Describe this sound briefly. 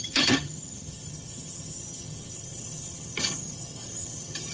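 Metal clinks of a knife, fork and rotisserie spit forks against each other and a metal baking sheet as the spit forks are worked out of a roast chicken.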